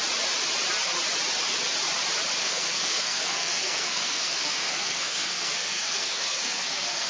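A steady, even hiss with no distinct events, its level unchanging throughout.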